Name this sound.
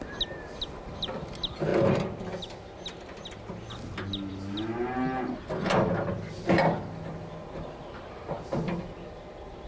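cow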